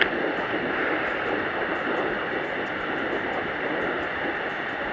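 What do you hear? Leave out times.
Canister gas camping stove burner running with a steady hiss.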